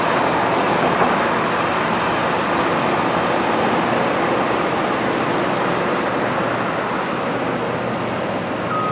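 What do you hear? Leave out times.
Caterpillar hydraulic excavator running steadily, engine and hydraulics working as its bucket and thumb handle large timbers.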